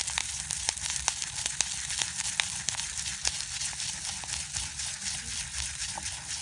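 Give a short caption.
Dry-roasted whole spices (peppercorns, cumin and coriander seeds, dried fenugreek leaves) being ground in a granite mortar with a stone pestle: a few knocks.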